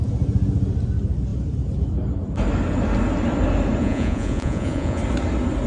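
Steady low outdoor rumble with no speech. About two seconds in, the sound changes abruptly and a brighter hiss joins the rumble.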